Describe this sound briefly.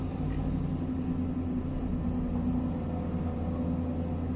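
Hyundai R220 excavator running steadily, its diesel engine droning under working load, with a faint higher whine that comes and goes as the boom and tilting bucket move.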